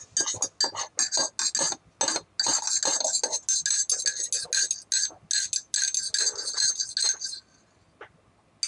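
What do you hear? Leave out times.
A metal teaspoon stirring milk into tea in a ceramic mug.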